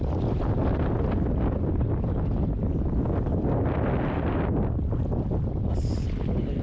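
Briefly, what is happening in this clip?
Wind buffeting the camera microphone in a steady low rumble, over water sloshing in the shallows as people wade.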